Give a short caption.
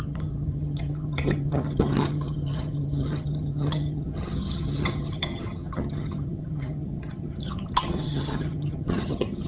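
A person chewing mouthfuls of chocolate puffed cereal in milk, with a metal spoon clinking and scraping against a glass bowl now and then.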